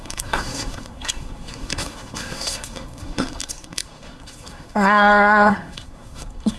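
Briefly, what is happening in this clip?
Close-miked chewing and crunching of crisp chaat, with many small wet mouth clicks.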